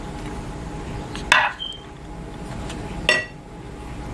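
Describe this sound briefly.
Dishes and cookware clinking and knocking.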